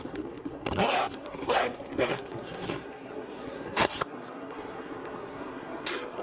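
Zipper on a bag being pulled open in several quick strokes.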